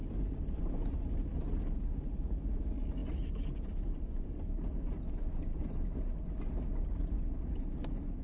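Loud, steady rumble of a moving vehicle, with wind buffeting the microphone.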